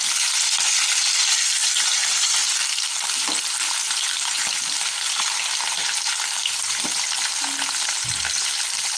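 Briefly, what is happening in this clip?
Marinated sardine pieces sizzling in hot coconut oil in a shallow pan: a steady high hiss with scattered crackles as more pieces are dropped in by hand.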